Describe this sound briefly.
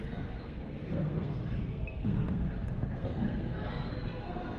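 Badminton hall in play: many voices echoing in a large gym, mixed with short sneaker squeaks on the court floor and light racket hits on shuttlecocks.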